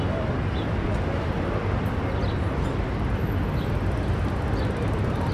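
City street ambience: a steady low hum of distant traffic, with a few faint bird chirps now and then.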